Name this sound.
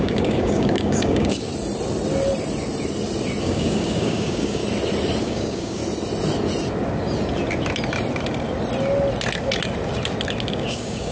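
spray can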